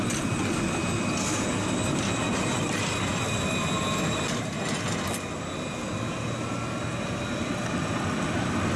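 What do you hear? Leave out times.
Alstom Citadis low-floor tram running on street track, a steady rolling rumble with high-pitched wheel squeal on the curved rails.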